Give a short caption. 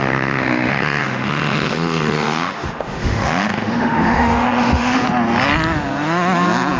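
Yamaha YZ250 two-stroke single-cylinder motocross engine on the move, heard from the rider's helmet camera.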